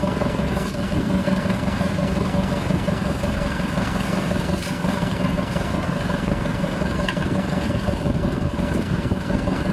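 Outrigger boat's engine idling, a loud, even hum that holds one pitch throughout.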